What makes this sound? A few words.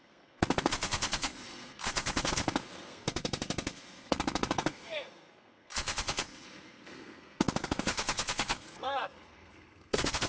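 machine gun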